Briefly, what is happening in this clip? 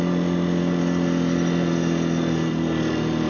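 Quad bike (ATV) engine running at steady revs.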